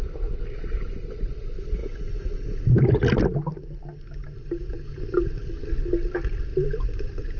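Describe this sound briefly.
Muffled underwater sound of the sea through a submerged camera.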